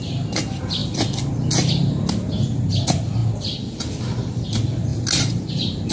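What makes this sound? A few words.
garden tool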